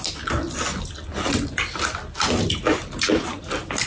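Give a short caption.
A person eating and chewing, with irregular small clicks and mouth smacks.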